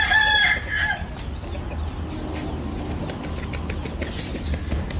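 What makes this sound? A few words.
rooster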